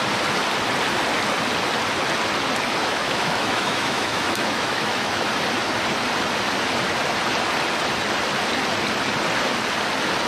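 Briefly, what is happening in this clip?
Mountain stream water rushing steadily over rocks, an even, unbroken rush.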